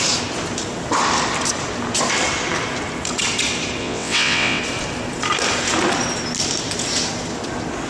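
Tennis balls striking and bouncing, about half a dozen irregular sharp pops with tails that ring on in a large indoor tennis hall.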